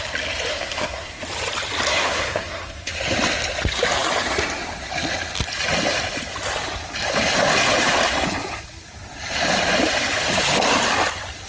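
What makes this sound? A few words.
kayak paddle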